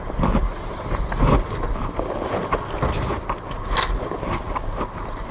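Small fishing boat under way: a steady low rumble from the outboard motor and the water, with scattered knocks and scrapes on the deck.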